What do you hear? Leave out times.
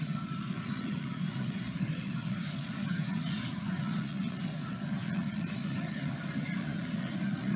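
Steady low rumble like road traffic, played as a sound cue over the theatre's speakers during a blackout.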